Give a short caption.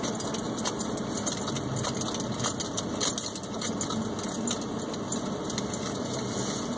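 Inside a car driving slowly over a snowy track: a steady low rumble of engine and tyres.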